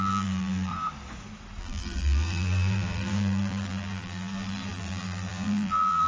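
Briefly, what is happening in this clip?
Caterpillar 950H wheel loader working in snow.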